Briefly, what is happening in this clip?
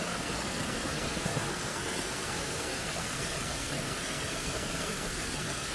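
A waterfall rushing with a steady, loud hiss of falling water.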